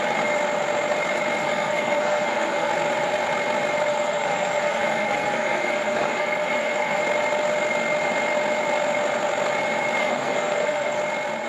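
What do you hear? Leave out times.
Drill press running with a steady whine while its bit cuts into a small steel lathe chuck.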